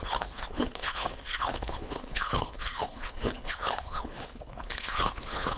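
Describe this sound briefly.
Shaved ice being bitten and chewed: a continuous run of close, dense crunches.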